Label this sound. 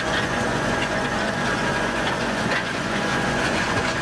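tractor engine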